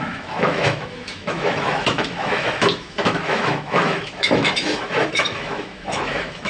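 Spoons and chopsticks clicking and knocking against ceramic bowls as several people eat momos at a table, in irregular small clatters.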